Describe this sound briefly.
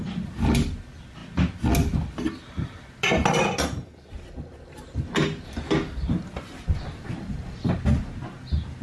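Hand tools knocking and clinking against a wooden leg held in a vise.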